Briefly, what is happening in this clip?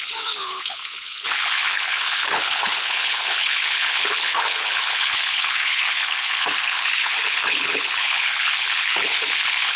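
Pork pieces sizzling as they fry in a black wok over a wood fire, with the metal ladle knocking and scraping as it stirs.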